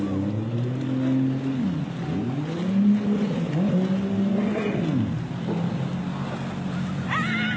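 Several jet ski engines running together close by, revving up and down so their pitches rise, fall and cross as the craft turn and chase each other.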